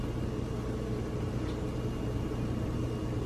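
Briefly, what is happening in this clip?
Pancake batter cooking gently in a little olive oil in a nonstick pan: a faint, steady sizzle over a constant low kitchen hum.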